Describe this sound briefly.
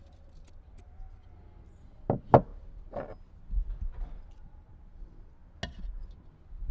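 Metal kitchen tongs knocking and clinking against a clay pot and a metal bowl as pieces of beef tail are lifted and dropped into the pot. The knocks are scattered and irregular, and a few of them ring briefly.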